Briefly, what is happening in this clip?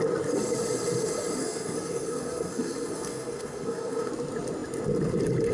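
A scuba diver breathing through a regulator underwater: a hiss on each inhale.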